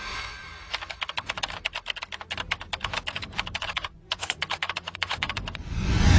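A fast run of sharp typing-like clicks, about eight a second, with a short break a little past the middle. Near the end a swelling whoosh builds into a deep boom.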